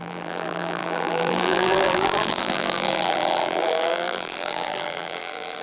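Open-cockpit race car's engine revving hard as it drives past, loudest about two and a half seconds in, its note rising and falling as it accelerates away.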